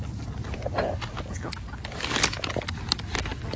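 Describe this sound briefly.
Chickens clucking softly while foraging, among many short clicks and rustles over a steady low rumble.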